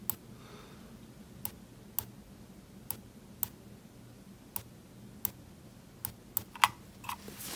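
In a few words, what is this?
mouse switch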